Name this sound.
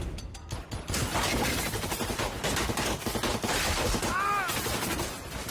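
gunfire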